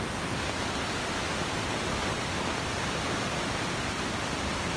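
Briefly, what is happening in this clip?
Steady, even rushing noise in an underground subway station, with no distinct events.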